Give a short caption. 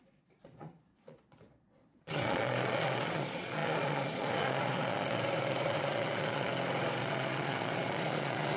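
Corded electric jigsaw cutting through a board, running steadily at one pitch.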